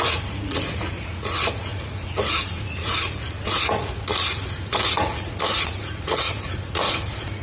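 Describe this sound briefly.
An onion being sliced thin against the fixed blade of an aruvamanai, the traditional Tamil floor-mounted cutting blade.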